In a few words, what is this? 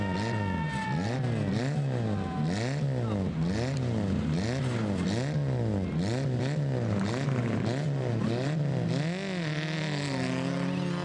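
car engine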